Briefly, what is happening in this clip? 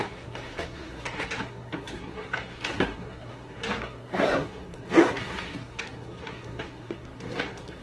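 Padded fabric camera bag being packed and closed by hand: irregular rustles, scrapes and soft knocks of nylon and gear.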